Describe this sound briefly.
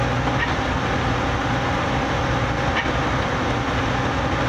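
Putzmeister trailer-mounted concrete pump pumping concrete: its engine runs steadily under load.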